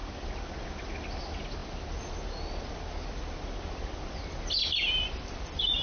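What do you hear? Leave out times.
Outdoor ambience: a steady low rumble with faint, scattered bird chirps.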